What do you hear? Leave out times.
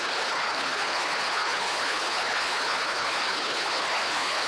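Steady, loud rushing noise of a model aircraft in flight, picked up by its own onboard camera: airflow over the camera and airframe, with no change in pitch.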